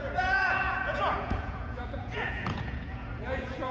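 Players shouting calls to each other in a large indoor soccer hall, the voices echoing, with a single sharp thud of the ball being kicked about one and a half seconds in.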